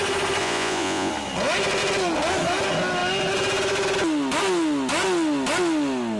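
Motorcycle engine held at steady high revs, dipping briefly about half a second in and coming back up. Past the middle it is revved in a quick run of throttle blips, each rising sharply and falling away, about two a second.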